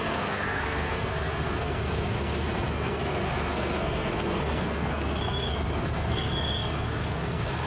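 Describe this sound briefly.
Steady road traffic: motorcycles, cars and small pickup trucks passing with a continuous engine rumble and tyre noise.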